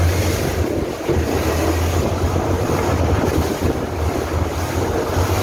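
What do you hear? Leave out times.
Longtail boat engine running steadily under way, a constant low drone, with wind buffeting the microphone and water rushing along the hull.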